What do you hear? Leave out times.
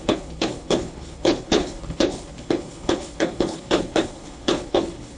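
Chalk writing Korean characters on a green chalkboard: a quick run of short taps and scratches as each stroke is put down.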